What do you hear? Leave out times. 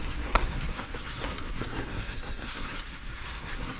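Bicycle rolling along a trail: low rumble of tyres and wind on the microphone, with scattered clicks and rattles.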